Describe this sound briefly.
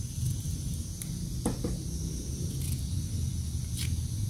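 Serrated knife cutting a small cucumber held in the hand: scattered crisp cuts at an uneven pace, with small pieces dropping into a plastic bowl, over a steady hiss.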